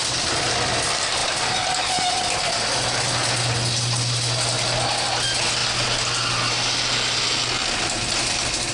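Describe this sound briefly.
Garage door closing under an electric opener.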